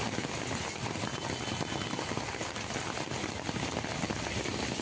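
Steady rain falling on a flooded street, with the crackle of drops and vehicle engines running in the floodwater.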